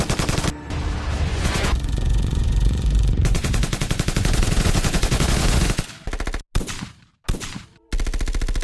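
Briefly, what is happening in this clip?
Heavy automatic gunfire.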